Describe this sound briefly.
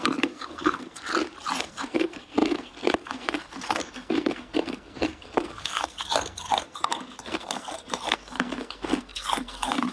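A person biting and chewing ice close to the microphone.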